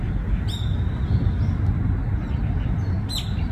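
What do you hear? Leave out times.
Small birds chirping, short high calls now and then, over a steady low rumble.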